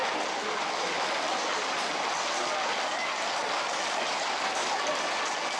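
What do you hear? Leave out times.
Hooves of a tight pack of Camargue horses and bulls clattering on a paved street at a run, a steady, continuous din, mixed with the shouts of people running alongside.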